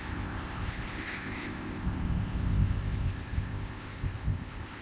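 Wind buffeting the microphone with a steady low rumble, over the hiss of small waves washing up on a sandy beach.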